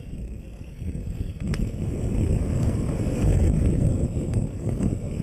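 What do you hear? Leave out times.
Wind buffeting a mountain bike's camera microphone on a fast downhill run, mixed with tyre rumble and the odd clatter of the bike over the dirt trail.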